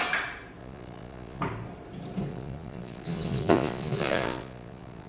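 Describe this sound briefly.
Kitchen clatter: a few knocks and rattles of dishes and utensils.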